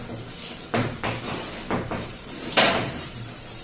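Chalk scratching and tapping on a blackboard as words are written, in a few short strokes; the longest scrape comes about three-quarters of the way through.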